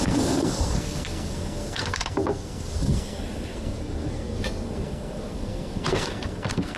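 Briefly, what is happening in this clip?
Kitchen work sounds: scattered knocks, clicks and clatter of cooking over a steady low background hum.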